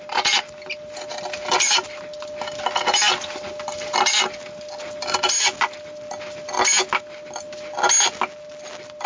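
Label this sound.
screws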